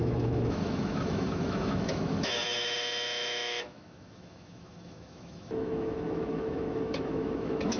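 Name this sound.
clothes dryer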